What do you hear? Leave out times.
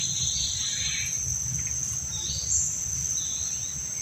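Steady high-pitched drone of insects calling in mangrove scrub.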